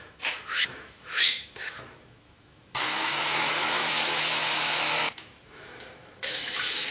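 Electric toothbrush running against the teeth with a steady buzz for a couple of seconds, then switched off. It starts again about a second later, near the end.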